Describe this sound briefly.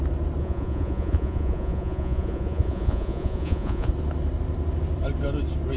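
A car cruising, heard from inside its cabin: a steady low rumble of road and engine noise.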